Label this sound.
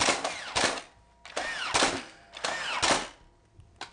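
gunfire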